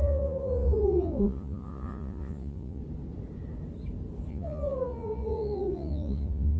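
Black stray cat giving two long, low moaning '우우웅' (woo-oong) calls, each sliding down in pitch. The first comes right at the start and the second about four seconds in.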